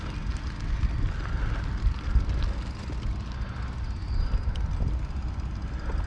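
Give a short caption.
A Raleigh Redux bicycle riding on the road.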